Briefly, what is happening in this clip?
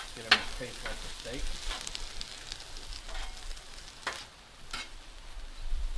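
Steak and sweet pepper strips sizzling on a hot Blackstone flat-top griddle, with a series of sharp scrapes and taps as metal spatulas work the food across the steel plate.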